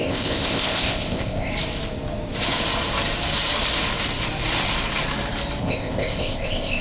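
Dry dead leaves rustling and crackling on and off as a kitten scrambles and pounces through a pile of them.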